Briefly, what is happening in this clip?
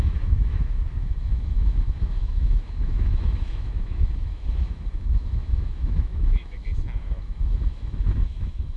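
Wind buffeting the microphone on a sailing yacht under way, with water rushing along the hull.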